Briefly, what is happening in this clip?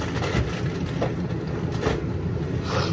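Steady low rumble of a running machine.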